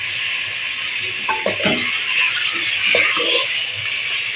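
Raw chicken pieces sizzling in hot oil in a metal pot while a wooden spatula stirs them, knocking against the pot a few times.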